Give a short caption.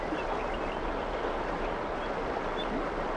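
Steady rush of running water, with a few brief bird chirps now and then.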